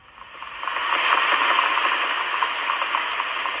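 A steady hiss that swells in over the first second and then holds, with no beat or tune in it.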